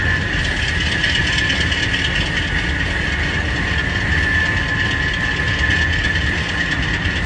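Model diesel locomotive's ESU LokSound sound decoder playing its engine startup cycle, the diesel engine sound running steadily at idle through the locomotive's small onboard speaker.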